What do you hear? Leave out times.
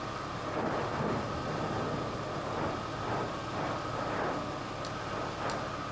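Lava fountains of the Fimmvörðuháls fissure eruption: a continuous thunder-like rumble, swelling in irregular bursts several times, with a few sharp crackles.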